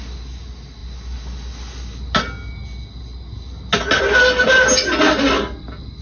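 A stainless saucepan clinks once about two seconds in. Then, about four seconds in, it is set down and shifted on the grate of a portable butane cassette stove, clattering and scraping with a metallic ring for about a second and a half. A faint steady high tone runs underneath.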